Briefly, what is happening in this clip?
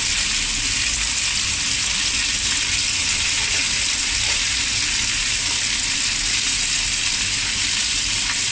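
Small whole fish sizzling steadily in hot oil in a nonstick frying pan, being turned to fry the other side, with a few light clicks of metal tongs against the pan.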